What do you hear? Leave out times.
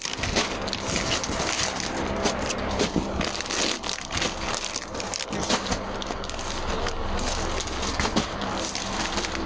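Plastic clothing packets crinkling and crackling as they are handled and shuffled in a cardboard box, a steady run of small crackles and rustles.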